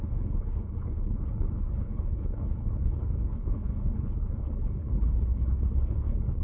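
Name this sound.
car interior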